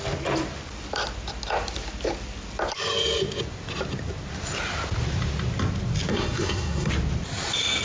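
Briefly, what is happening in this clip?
Motorcycle parts being handled and fitted by hand.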